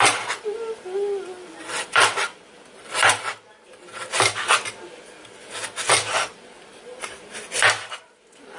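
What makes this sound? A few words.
knife chopping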